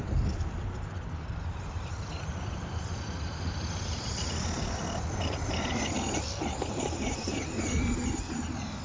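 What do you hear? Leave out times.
Traxxas E-Revo 2.0 RC monster truck's brushless electric motor and drivetrain whining, the pitch rising and falling again and again as the throttle is worked. A steady low rumble runs underneath.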